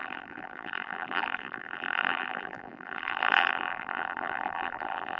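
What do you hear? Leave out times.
Rushing wind and water noise aboard a Bayfield 32 sailboat under sail, surging louder a few times.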